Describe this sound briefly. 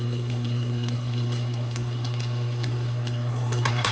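A 25-pound Little Giant power hammer.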